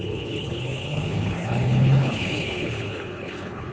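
Motor-vehicle engine sound that swells to its loudest about two seconds in and then fades, typical of a vehicle passing on the road, over a steady low engine hum.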